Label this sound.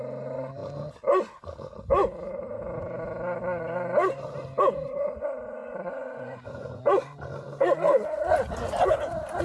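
dog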